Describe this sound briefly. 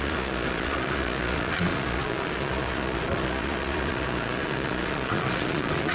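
Magnetic balls clicking as they snap onto the ball structure.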